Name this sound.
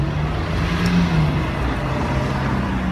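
car engine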